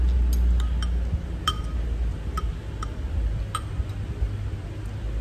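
Metal cutlery clinking against a ceramic bowl and plate while eating: about eight light, irregularly spaced clinks, each with a brief ring, over a low steady hum.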